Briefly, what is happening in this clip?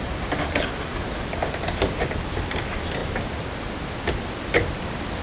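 About ten faint, irregularly spaced clicks and taps.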